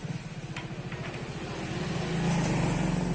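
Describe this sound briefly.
A motorcycle engine idling steadily.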